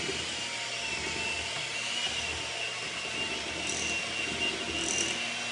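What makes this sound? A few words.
hand mixer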